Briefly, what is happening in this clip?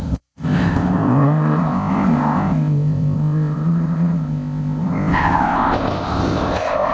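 Car engine revving up and down in repeated climbs while drifting.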